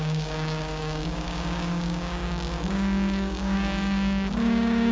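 Diesel locomotive engine running loud, its pitch stepping up three times as the throttle is notched up.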